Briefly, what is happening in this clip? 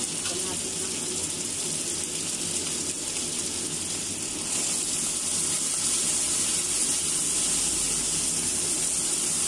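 Mushrooms, onion and fried dace with salted black beans sizzling steadily in hot oil in a wok, stirred with a spatula that scrapes and taps against the pan now and then.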